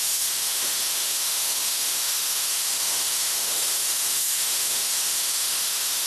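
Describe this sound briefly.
Compressed-air paint spray gun hissing steadily as it lays the black colour coat on a hood.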